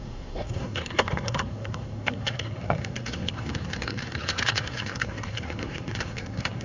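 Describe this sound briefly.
Light, irregular clicking and tapping of small metal hardware: bolts and nylon-insert nuts being handled and fitted through a metal bracket against a plastic bandwheel guard.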